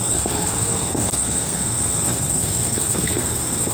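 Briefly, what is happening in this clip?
Steady high-pitched insect chorus, a continuous drone with no let-up.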